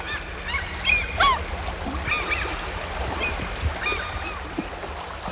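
A flock of waterbirds calling over open water: many short, high, arching calls in quick succession, over a faint low rumble.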